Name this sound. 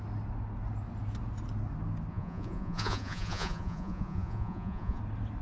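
fish splash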